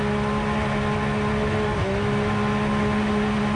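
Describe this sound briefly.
Race side-by-side's engine running steadily at high speed.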